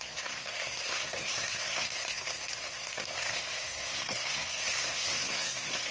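Shrimp sizzling in hot oil with sliced shallots, chillies, lemongrass and galangal in a non-stick wok, stirred and pushed about with a wooden spatula. There are a couple of light knocks of the spatula against the pan.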